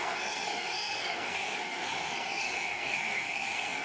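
A train running past close by, loud and steady, with a high whine that slowly falls in pitch.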